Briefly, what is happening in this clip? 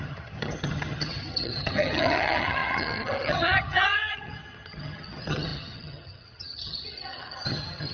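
A basketball being dribbled on a wooden sports-hall floor, with players' shoes squeaking and voices calling out, all echoing in a large hall.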